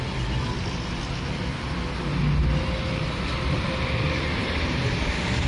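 Steady road traffic noise, a dense rumble and hiss, swelling briefly about two seconds in. It cuts off abruptly just before the end.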